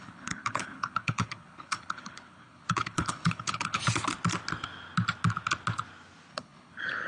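Typing on a computer keyboard: a few scattered keystrokes, then a quick run of keys lasting about three seconds. A brief hiss follows near the end.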